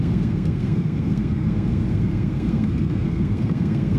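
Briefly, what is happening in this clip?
Steady cabin noise inside a Boeing 737-800 on approach: a constant low rumble from its CFM56 engines and the airflow over the fuselage, unchanging throughout.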